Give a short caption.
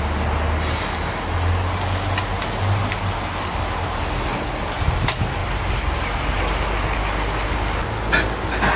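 Pork barbecue skewers sizzling on a grill grate, a steady hiss with a few sharp pops of spitting fat, over a steady low rumble.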